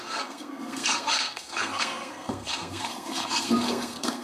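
A thin wooden stick scraping and poking inside a plastic funnel in irregular strokes, clearing lemon pulp that is blocking the funnel's neck.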